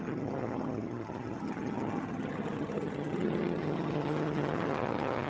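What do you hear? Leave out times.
Grumman TBM-3E Avenger's Wright R-2600 twin-row radial engine and a smaller propeller plane flying past together in formation. The propeller drone builds up.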